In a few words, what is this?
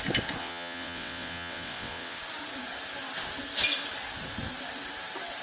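metal parts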